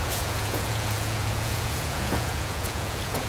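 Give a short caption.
Steady splashing hiss of pond water running, with a low hum underneath from the pond's pump and filter.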